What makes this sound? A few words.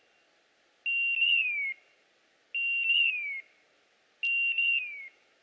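beeper collar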